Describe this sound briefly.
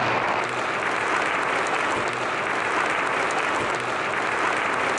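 A church congregation applauding, many people clapping together at a steady level.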